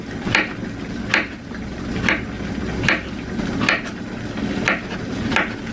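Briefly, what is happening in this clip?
Kitchen work with glass and metal: a glass jar clinking in a steel pot of boiling water.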